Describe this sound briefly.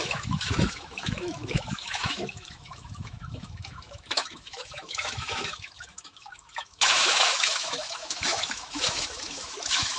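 Bucketfuls of water poured and sloshed over a tractor, splashing off its mudguard and tyre and trickling into standing water.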